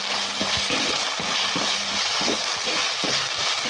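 Wooden spatula stirring frying onions and tomatoes in an earthenware pot, knocking and scraping against the pot's sides in irregular strokes over a steady sizzle of hot oil.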